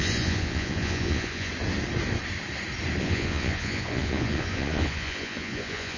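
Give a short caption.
Freight train cars rolling past on steel rails: a steady rumble and wheel clatter, with a faint thin wheel squeal throughout.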